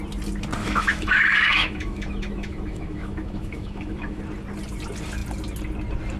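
Water splashing and dripping as the disassembled diaphragm pump head of a 12 V sprayer pump is rinsed by hand. A brief louder gush comes about a second in, and small drips follow.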